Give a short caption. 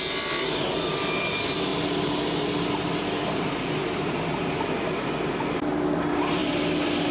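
Vertical panel saw running and cutting through wooden boards: a loud, steady sawing noise with an unbroken motor hum under it.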